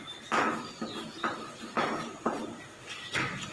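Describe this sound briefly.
Chalk writing on a blackboard: a dozen or so irregular taps and short scrapes as the letters are stroked out.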